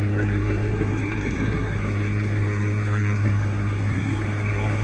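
Dodge Challenger SRT Hellcat's supercharged 6.2-litre Hemi V8 idling steadily through its quad exhaust tips, heard from behind the car; an even, unchanging exhaust note with no revving.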